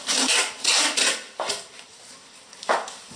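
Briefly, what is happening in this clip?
Bamboo slats of an IKEA Rödeby tray being handled around a round wooden drum form.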